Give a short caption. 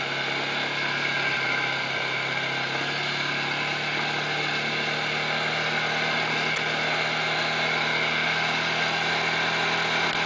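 ATV engine running steadily while it travels along a dirt trail.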